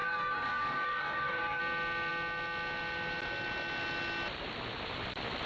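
Cuban spy number station's data burst received on shortwave at 11530 kHz: several steady tones sounding at once. They stop about four and a half seconds in, leaving shortwave static.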